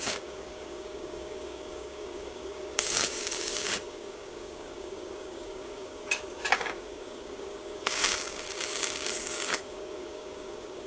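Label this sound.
welding arc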